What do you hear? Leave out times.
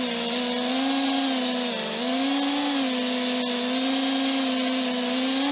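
FPV quadcopter's electric motors whining steadily, their pitch dipping and climbing again as the throttle is eased off and pushed.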